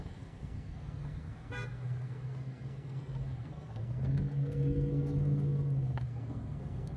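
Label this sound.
crossing bell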